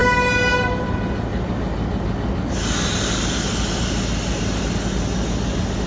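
A diesel locomotive's horn holds one steady note and stops about half a second in, over the locomotive's engine idling steadily. About two and a half seconds in, a steady hiss starts suddenly and carries on.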